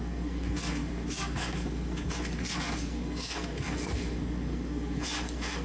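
Pen writing on a sheet of paper: a series of short scratching strokes, one for each line of a handwritten Korean character.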